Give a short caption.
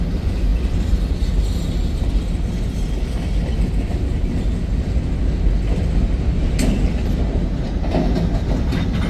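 Freight cars of a Norfolk Southern manifest train rolling past, a steady heavy rumble of steel wheels on rail.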